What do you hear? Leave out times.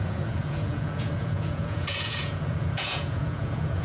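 Steady low rumble of a glass studio's gas-fired furnace.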